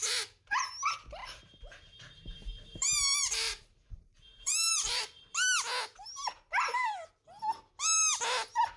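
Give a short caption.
Siberian husky "singing".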